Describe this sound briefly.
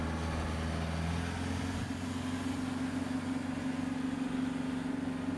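Bobcat T190 compact track loader's four-cylinder diesel engine running.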